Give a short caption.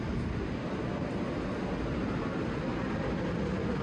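Seoul Subway Line 9 train running into the station and slowing to a stop, heard through closed platform screen doors: a steady rolling rumble with a falling whine as it slows, and a brief squeal.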